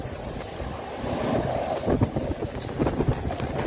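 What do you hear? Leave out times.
Storm rain and hail coming down hard, growing louder.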